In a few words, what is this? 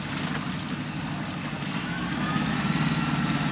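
boat engine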